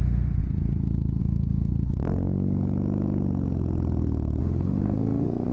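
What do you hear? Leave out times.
A 2009 Chevy Cobalt SS's turbocharged 2.0-litre four-cylinder running through a muffler-deleted 3-inch straight-pipe exhaust, heard right at the tailpipe. The revs climb and drop back several times.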